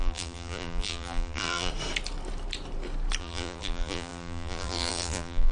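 Close mouth sounds of people eating rice and local chicken by hand: chewing and lip-smacking with scattered sharp clicks, and a louder rough noise about one and a half seconds in.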